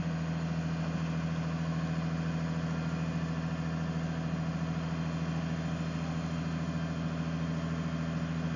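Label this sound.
crane engine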